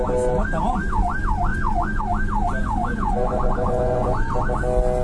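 Ambulance siren heard from inside the ambulance: a fast rising-and-falling yelp, about two to three sweeps a second, that gives way to a steady tone about three seconds in, with two short bursts of sweeps near the end.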